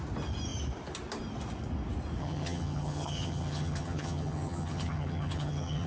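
Birds chirping in short repeated calls over a steady low outdoor rumble, with a few light clicks.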